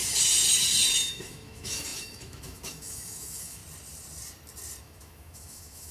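Amtrak Superliner bi-level passenger cars rolling past on a curve, their wheels squealing high and loud for about a second, early in the passing. The squeal then fades to a rumble with a few clicks of wheels over rail joints as the last car moves away.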